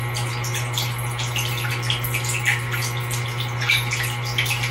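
Indoor water fountain trickling faintly, with many small irregular drips, over a steady low hum.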